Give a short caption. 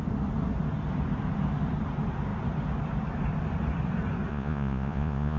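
Boeing 787-9's Rolls-Royce Trent 1000 jet engines running at low power as the airliner rolls out along the runway after landing: a steady low rumble.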